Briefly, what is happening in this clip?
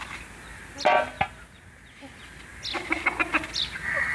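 Chickens calling, along with sharp knocks from a knife slicing a peeled bottle gourd by hand. The gourd pieces drop into an aluminium pot.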